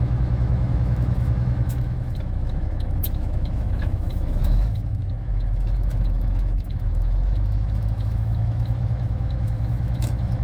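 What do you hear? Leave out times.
Volvo VNL780 semi truck's diesel engine running with a steady low drone while the truck drives.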